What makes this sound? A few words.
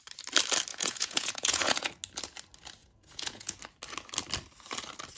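card pack wrapper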